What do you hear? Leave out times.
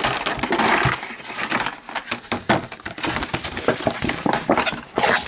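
Cardboard box and carded Hot Wheels cars in plastic blister packs being handled: the box sliding and scraping, with many small plastic clicks and rattles as the packs tumble out and shift against each other.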